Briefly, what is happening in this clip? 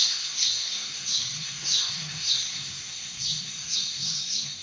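Small birds chirping.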